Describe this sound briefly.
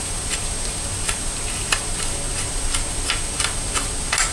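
Irregular small clicks and ticks of a Phillips screwdriver unscrewing a screw from inside a Kodak Brownie Bull's-Eye's plastic camera body.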